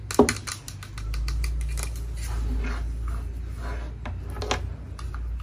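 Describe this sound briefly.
Plastic hair straightening brush and its rubber-coated power cord being handled: small clicks, taps and rubbing as the brush is turned over and the cord lifted.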